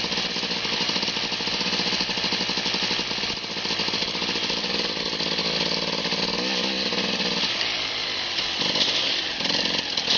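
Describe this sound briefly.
Enduro dirt bike engine running under way.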